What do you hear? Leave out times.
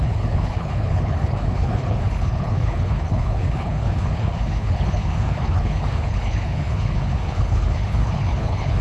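Steady, even rumbling noise, heaviest in the low range, with no distinct events or voices.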